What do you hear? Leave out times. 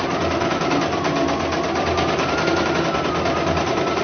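CNY E900 portable computerised embroidery machine stitching a design: a fast, even clatter of needle strokes with a steady whine that wavers a little in pitch.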